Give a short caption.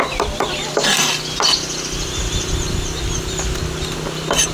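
Food being chopped with a knife on a cutting board.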